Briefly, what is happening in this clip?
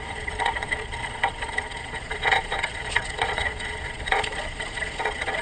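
Mountain bike rolling over grass, heard from a camera clamped to the front fork.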